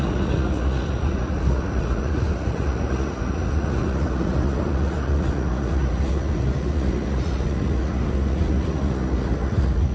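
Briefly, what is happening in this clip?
R68A subway car running at speed through a tunnel.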